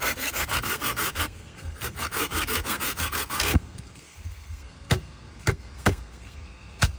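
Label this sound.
saw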